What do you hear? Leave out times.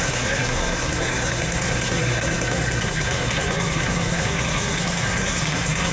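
Kubota B2301 compact tractor's three-cylinder diesel engine running steadily as the tractor is driven.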